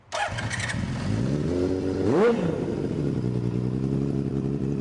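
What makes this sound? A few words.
motorcycle engine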